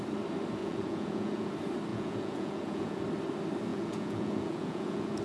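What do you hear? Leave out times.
CAF Urbos 100 tram approaching on street track.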